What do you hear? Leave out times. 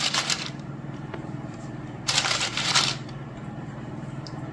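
Parchment paper and plastic wrap crinkling as hands press and dimple soft bread dough in a lined baking pan.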